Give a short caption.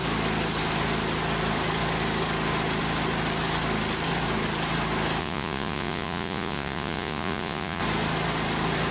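Toro Power Max 824 OE snowblower's single-cylinder engine running steadily after a carburetor rebuild, newly back from a no-start and running well.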